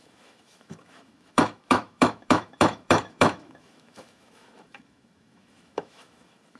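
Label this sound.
mallet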